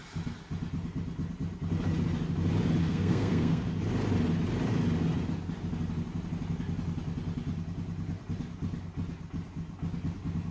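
A 2002 Honda Recon's single-cylinder four-stroke engine running while it warms up on the choke, still cold-natured. It runs louder from about one and a half seconds in and settles back a little around halfway.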